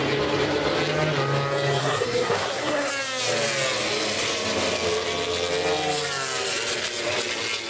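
Racing motorcycles passing on the circuit at high revs. The engine pitch climbs as a bike accelerates and then drops as it goes by, about three seconds in, with another bike passing a few seconds later.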